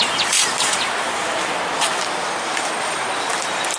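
Outdoor ambience: a steady hiss with a few short, high bird chirps, the clearest about half a second in and another about two seconds in.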